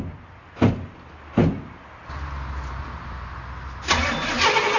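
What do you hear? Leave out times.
Six hard hammer blows on the steel fuel tank of a 1994 Chevy 3500 HD, struck to jar a stuck in-tank fuel pump into running.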